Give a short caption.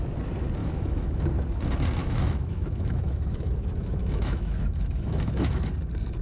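A vehicle's engine runs steadily while it pushes a 16-foot Sno-Power plow through snow. Several brief rushes of noise rise over the low engine rumble.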